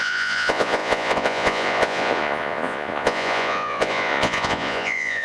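Aerial fireworks display: a shrill, slowly falling whistle from a whistling shell breaks off into a rapid string of sharp bangs and crackles from bursting shells. A shorter falling whistle comes about four seconds in, and another long whistle starts near the end.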